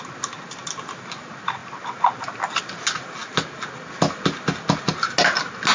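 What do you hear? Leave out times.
Small metal reel parts and hand tools clicking, clinking and scraping as an ABU Ambassadeur 4600 CA baitcasting reel is worked on, in irregular taps with a few short rubs.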